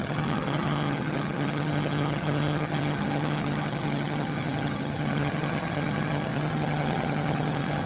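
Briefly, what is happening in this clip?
2020 Massey Ferguson compact tractor's diesel engine running under way.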